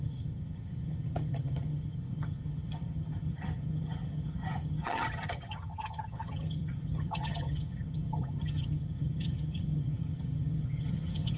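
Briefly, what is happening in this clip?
Transmission fluid splashing and dripping as the Allison transmission pan is lowered off the case.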